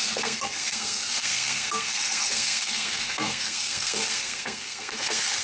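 Cabbage Manchurian balls, onion and capsicum in soy sauce sizzling in a metal pan over high flame, while a utensil stirs them with irregular scrapes and knocks against the pan. The sharpest knocks come about one and a half and three seconds in.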